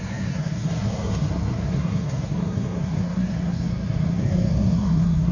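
A motor vehicle's engine running steadily, a low hum that grows a little louder about halfway through.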